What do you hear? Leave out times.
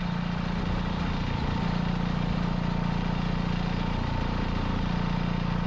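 Allis-Chalmers HD5 crawler's two-cylinder two-stroke diesel engine idling steadily.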